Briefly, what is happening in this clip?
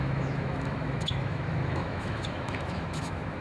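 Tennis balls struck by racquets and bouncing on a hard court.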